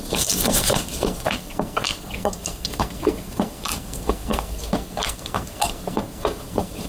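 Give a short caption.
Close-miked biting and chewing of a slab of raw beef.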